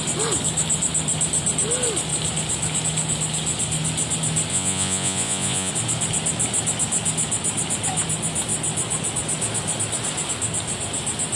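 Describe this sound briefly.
Insects trilling steadily: a high, rapidly pulsing buzz that runs on unchanged.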